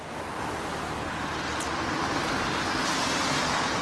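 Steady road traffic noise: cars driving along a street.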